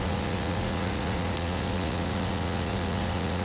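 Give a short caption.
Steady electrical mains hum: a low, unchanging hum with a ladder of fainter overtones above it, heard in the pause between speech.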